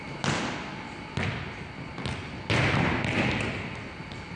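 Volleyballs being hit and bouncing on a hardwood gym floor: about five sharp smacks, each ringing out in the echoing gym, the loudest a little under three seconds in.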